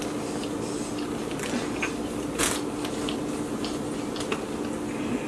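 Close-miked chewing and mouth sounds of a burger being eaten, with scattered small wet clicks and a sharper crunch about two and a half seconds in, over a steady low hum.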